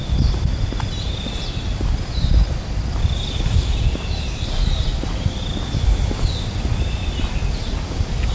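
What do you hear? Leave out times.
Evening insect chorus: a steady, high, shrill drone of crickets, with short chirping calls repeating lower down.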